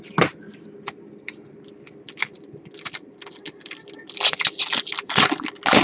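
A few light clicks as trading cards are handled. Then the shiny plastic wrapper of a hockey card pack crinkles and tears open, in sharp crackles that come thick and loud over the last two seconds.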